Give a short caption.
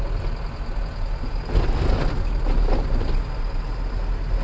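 Truck engine and road noise, a steady low rumble.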